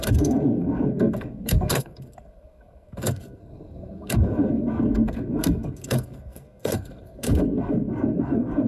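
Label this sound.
car starter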